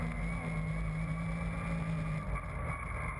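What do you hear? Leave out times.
Yamaha Nytro RTX SE snowmobile's four-stroke three-cylinder engine running at trail speed, heard close up from the rear bumper. Its pitch rises and falls several times as the throttle is let off and opened again, with a whine over the top.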